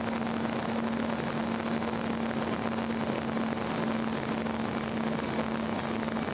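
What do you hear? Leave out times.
Steady cabin noise inside an Embraer EMB-145 regional jet on final approach: an even rush of airflow with a steady drone from its rear-mounted turbofans held at one pitch.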